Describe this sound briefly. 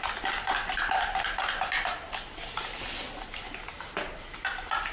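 Small plastic milk feeding bottle being handled and shaken, giving bursts of quick, light clicks and taps.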